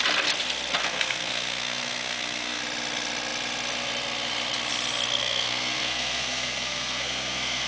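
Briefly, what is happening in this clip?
Komatsu PC27MR mini excavator's diesel engine running steadily while the machine works its boom and swings.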